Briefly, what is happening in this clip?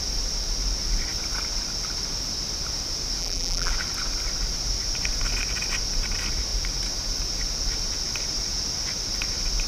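Steady high-pitched insect drone, broken by short splashes of a hooked Eastern freshwater cod thrashing at the water's surface beside the boat.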